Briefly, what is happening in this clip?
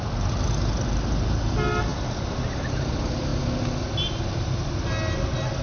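Steady low rumble of slow-moving car engines and road noise from a classic-car parade.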